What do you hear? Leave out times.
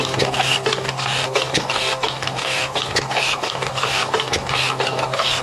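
Ruston Hornsby SPB 3 HP single-cylinder stationary engine running steadily, with a fast, even clatter over a steady low hum.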